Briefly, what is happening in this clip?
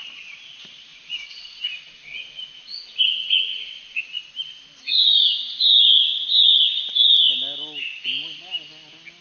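Birds chirping and singing in a dense, continuous chorus of overlapping quick, high calls, with a faint steady high insect drone beneath them.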